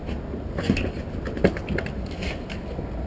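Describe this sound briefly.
A scattered run of light clicks and taps from a large dog and a man moving about on a stone-tiled terrace.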